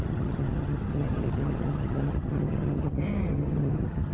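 Heavy wind rush on the helmet microphone of a Honda CB 250F Twister motorcycle cruising at about 67 km/h, with its single-cylinder engine running steadily underneath.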